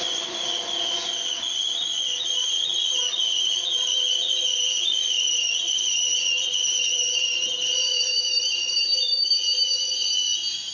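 Steel wheels of Amtrak Northeast Regional passenger cars squealing against the rail as the train rounds a curve: a steady, high-pitched, slightly wavering squeal that cuts off suddenly near the end.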